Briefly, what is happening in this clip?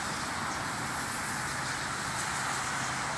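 Steady background noise of distant road traffic, an even rumble with a faint low hum and no distinct events.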